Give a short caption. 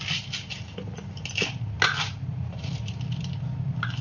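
Metal spatula clicking and scraping on a flat iron griddle (tawa) as leftover rotis are reheated in oil.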